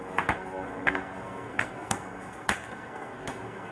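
A basketball being dribbled on a hard court: a series of sharp bounces, about two a second, unevenly spaced.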